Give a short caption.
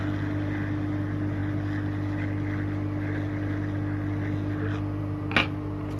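Hot air rework station's blower running with a steady hum as it heats the phone's CPU chip for reflow.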